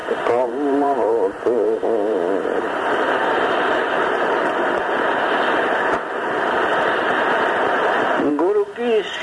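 Old, muffled recording of devotional singing: a single voice with a wavering pitch, then many voices chanting together in a dense chorus for several seconds, then a single voice again near the end.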